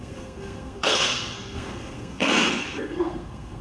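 Two sharp pops of a thrown baseball smacking into a leather glove, about a second and a half apart, each echoing briefly off the walls of a large indoor training hall.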